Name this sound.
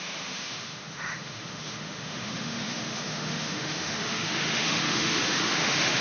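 traffic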